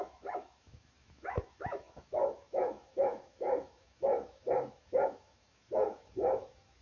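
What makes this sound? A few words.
dog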